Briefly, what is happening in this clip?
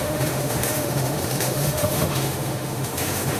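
A slice of marbled wagyu sizzling on a yakiniku grill's wire mesh, with scattered pops and crackles as flames flare up around it. A steady low hum runs underneath.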